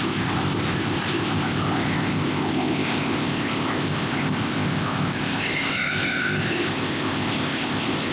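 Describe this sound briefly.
Steady low drone of a running motor.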